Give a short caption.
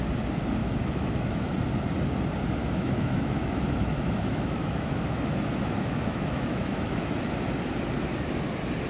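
Ocean surf breaking and washing on a sand beach, mixed with wind buffeting the microphone: a steady, even rush with no distinct events.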